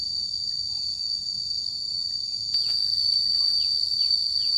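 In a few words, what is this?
insects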